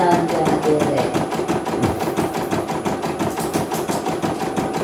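Computerised embroidery machine stitching a design: a rapid, even clatter of the needle going up and down, about eight stitches a second. It is running smoothly, with the thread not breaking.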